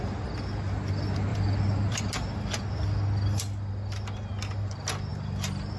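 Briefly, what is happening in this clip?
Scattered sharp metal clicks of a hand tool against the Jeep 4.0 straight-six's lifter bores as the hydraulic lifters are swapped, over a steady low hum that swells and fades and faint insect chirping.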